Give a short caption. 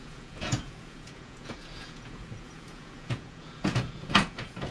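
Scattered clicks and knocks of a TV being lifted onto a full-motion wall mount and seated on its bracket.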